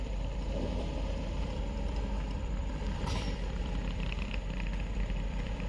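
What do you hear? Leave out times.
Vehicle engines running steadily at a distance on a gravel hill road.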